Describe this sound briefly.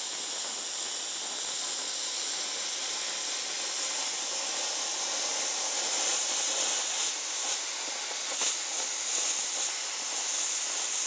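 Plasma cutter cutting a circle out of sheet metal: a loud steady hiss of the arc and air jet.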